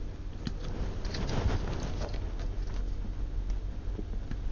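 Sprue cutters snipping small plastic parts off a model kit's sprue: a handful of sharp clicks spaced unevenly, with small handling noises between them.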